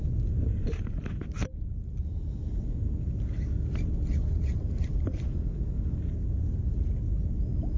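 Wind rumbling on the microphone, steady and loud, with scattered light ticks and clicks, the densest cluster about one and a half seconds in.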